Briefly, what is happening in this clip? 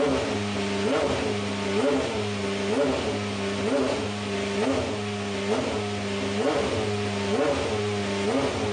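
Toyota TS040 Hybrid's V8 engine running while the car stands still.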